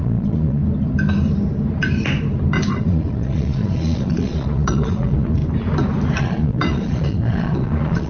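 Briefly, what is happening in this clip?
A metal fork and spoon clinking and scraping against a plate in scattered light clicks, over a steady low background hum.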